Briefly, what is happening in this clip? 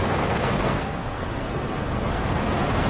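Loud, steady rushing noise.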